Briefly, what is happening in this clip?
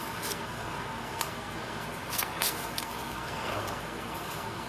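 Soft handling of trading cards drawn from an opened foil booster pack, with a few faint clicks of card on card over steady background noise.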